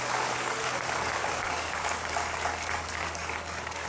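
Audience applauding: many hands clapping as one even patter, thinning slightly near the end.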